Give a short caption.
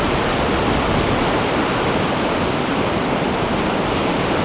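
Ocean surf breaking on a beach.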